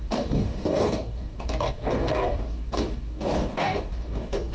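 Cream pies splatting and metal pie tins clattering: several sharp hits spread across a few seconds.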